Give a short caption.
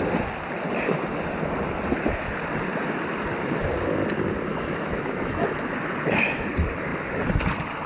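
Rushing water of a shallow river rapid around a sit-on-top kayak, with repeated knocks and splashes as the paddle pushes against the rocky bottom to free the kayak where it has run aground.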